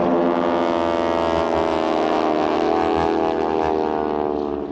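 Piston engine and propeller of an aerobatic display plane passing overhead: a loud, many-layered drone whose pitch slowly falls as it goes by, fading near the end.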